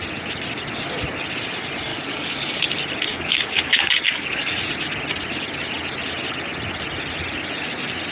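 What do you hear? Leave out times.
Light clicks and taps of a nail polish bottle and its brush being handled over a steady hiss.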